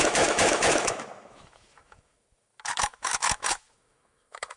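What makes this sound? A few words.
rifle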